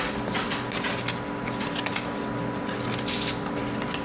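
Trading cards handled and flipped through by hand: light, irregular clicks and rustles of cardstock as one card is slid off the stack onto another.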